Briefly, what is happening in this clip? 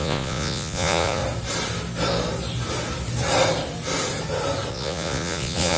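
A man breathing hard under sustained exertion.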